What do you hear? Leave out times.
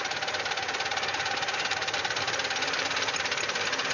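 Miniature ride-on steam locomotives running past on the track: the engines' exhaust and running gear make a loud, steady mechanical sound.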